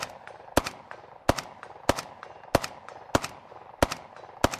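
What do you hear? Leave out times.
Soviet AKS-74U carbine in 5.45x39 firing with its muzzle booster removed.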